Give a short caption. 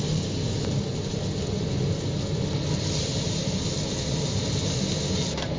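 Steady low rumble of gas stove burners with the hiss and sizzle of food cooking in hot pans.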